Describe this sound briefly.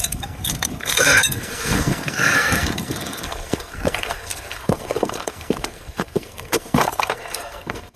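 Small waves lapping and gurgling against the rocks of a lakeshore, with scattered clicks, knocks and rustles of handling on the rocks.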